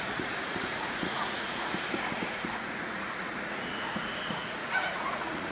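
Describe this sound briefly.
Distant fireworks popping and banging irregularly over steady outdoor background noise.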